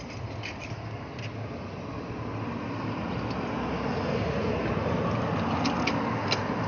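A key ring jingling and a few light metallic clicks as a key goes into a metal gate's cylinder lock and is turned, over a steady rushing of road traffic that swells louder in the second half.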